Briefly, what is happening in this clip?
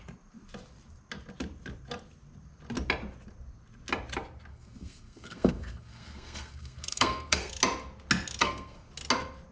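Hand tools clinking and knocking against the front wheel hub and steering knuckle during a wheel bearing replacement, in irregular clicks.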